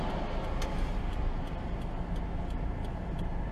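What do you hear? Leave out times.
2018 Subaru Forester's flat-four idling, heard from inside the cabin.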